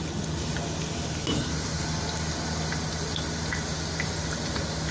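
Sliced onions, dried red chillies and whole spices sizzling in hot oil in a pan, frying to a light brown, with scattered crackles and a wooden spoon stirring through them. A sharper knock about one and a half seconds in.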